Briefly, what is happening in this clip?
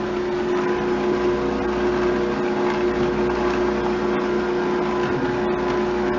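Vertical slow (masticating) juicer running, its motor giving a steady low hum while the auger crushes carrot and apple pieces.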